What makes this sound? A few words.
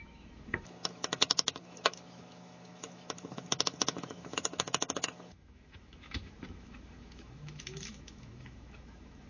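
frying food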